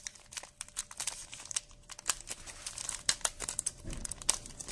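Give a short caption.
Clear plastic bag crinkling as it is opened and handled, with small metal fishing swivels clicking and clinking as they spill into a hand.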